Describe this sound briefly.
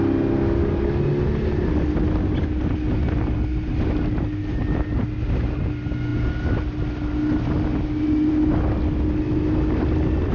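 Suzuki 15 hp outboard motor running hard, driving a small rigid inflatable dinghy up to top speed, with wind buffeting the microphone and water rushing past.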